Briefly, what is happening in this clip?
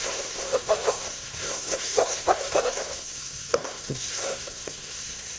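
Fried rice with dried tuna sizzling in a wok, with a steady high hiss. A wooden spatula stirs and scrapes it in spells of rapid strokes.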